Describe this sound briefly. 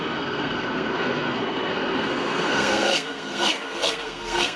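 NASCAR K&N Pro Series West stock cars' V8 engines at racing speed.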